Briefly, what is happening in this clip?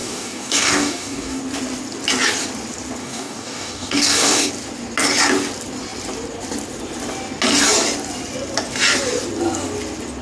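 A spatula scraping and knocking against a nonstick kadai as soaked sabudana is stirred into cooked moong dal and potatoes, with a low sizzle underneath.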